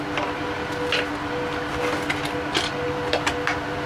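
Scattered small clicks and ticks of a Phillips screwdriver turning a small screw out of a plastic device housing, with the loose screw and plastic being handled, over a steady faint hum.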